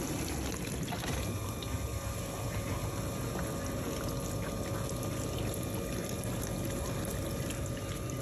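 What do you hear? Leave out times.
GE GDF530 dishwasher running a wash: a steady rush of water spraying and sloshing inside the tub over a faint steady pump hum.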